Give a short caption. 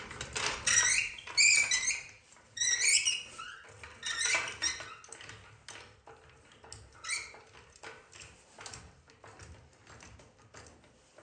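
A run of high squeaks, several gliding up and down in pitch, with scattered clicks and knocks, as a hydraulic floor jack is pumped to lift the front lower control arm of a Chevy C10 pickup.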